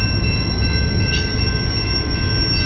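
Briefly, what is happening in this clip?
CSX freight train rolling past: a steady low rumble of wheels on rail, with high-pitched wheel squeal held on several steady tones over it.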